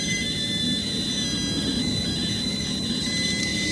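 Steady low rumble of idling vehicle engines and passing highway traffic, with faint steady high-pitched tones over it.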